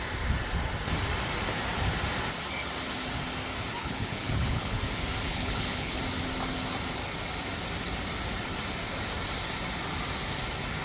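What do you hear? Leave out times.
Steam tank locomotive at the platform giving off a steady hiss of steam, with a few low thuds.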